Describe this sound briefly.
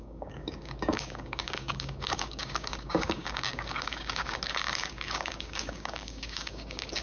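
Crusty bread roll being torn apart by hand and a foil-wrapped butter portion opened, crinkling, with fork clicks on a ceramic plate and chewing.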